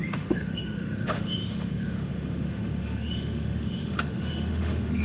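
Dump truck's diesel engine idling with a steady low hum that starts to grow louder near the end, while small birds chirp now and then.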